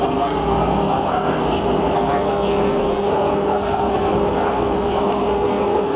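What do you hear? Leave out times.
Ride inside a 2009 New Flyer DE41LF diesel-electric hybrid bus.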